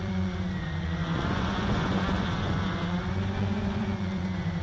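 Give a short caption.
Walkera QR X350 quadcopter's brushless motors and propellers buzzing in flight, picked up close by a camera mounted on the frame. The pitch wavers up and down as the throttle changes.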